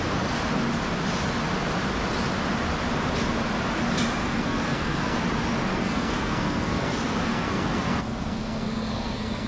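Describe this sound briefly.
Kirandul Express passenger train running through a tunnel, heard from an open doorway between coaches: a steady, loud noise of wheels on rails and the moving train.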